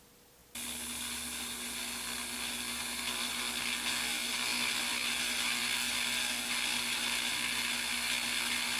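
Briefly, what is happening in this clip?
Dremel rotary tool running steadily with a fine burr bit, grinding the molded trim off a small die-cast metal car body.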